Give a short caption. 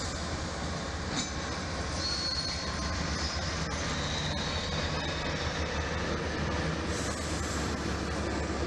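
DB class 362 diesel shunting locomotive running as it slowly moves a rake of passenger coaches along the platform: a steady low engine drone that grows slowly louder as it approaches.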